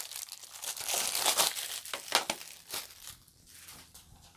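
Clear plastic shrink wrap crinkling in quick, crackly bursts as it is peeled off a plastic Blu-ray case. The crinkling thins out near the end.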